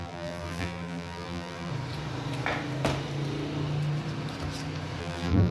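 Boning knife cutting lamb meat on a wooden cutting board, with a couple of sharp taps of the blade on the board and a heavier thump about five and a half seconds in. A steady machine hum underneath drops away just after the thump.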